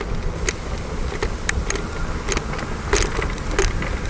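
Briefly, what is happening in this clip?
Steady rumble of wind and rolling over pavement on a moving camera.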